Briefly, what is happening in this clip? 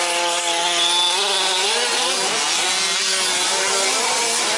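Several 1/5-scale 4WD remote-control race trucks' small two-stroke petrol engines, revving hard and easing off in turn so that their overlapping pitches keep rising and falling.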